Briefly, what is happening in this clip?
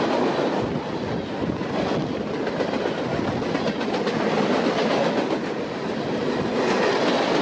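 Freight train of tank cars, covered hoppers and boxcars rolling past close by: steel wheels clicking over rail joints amid the steady rumble and rattle of the cars.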